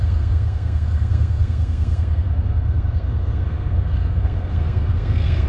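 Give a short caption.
Diesel locomotive hauling a passenger train out of the station and past at close range.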